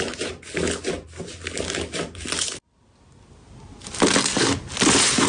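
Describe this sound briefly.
Hands squeezing and kneading slime: sticky squelching with many small crackling pops of trapped air, several slimes in turn.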